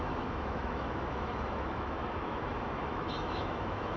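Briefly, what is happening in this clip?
Steady road traffic: many cars and vans driving along a city road, a continuous hum of engines and tyres.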